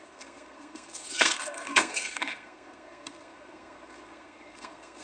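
Stiff cardboard lotería boards being handled. A short burst of rustling and scraping starts about a second in, with a sharp click near two seconds, then a few faint ticks.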